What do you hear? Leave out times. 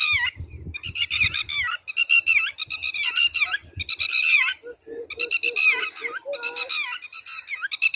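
A bird calling loudly and over and over.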